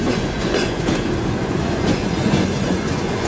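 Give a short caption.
Commuter train coaches rolling along a platform at close range, with a steady rumble and a rapid run of clicks from the wheels over the rail joints.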